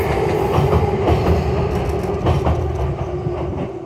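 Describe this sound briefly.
Tobu 10030-series electric train crossing a steel girder railway bridge.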